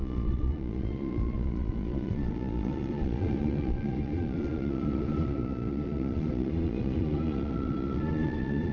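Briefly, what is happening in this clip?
Cabin noise of a Boeing 737-800 rolling on the ground: a steady, loud rumble of its CFM56 engines and wheels. Over it runs a faint string of short notes stepping between pitches.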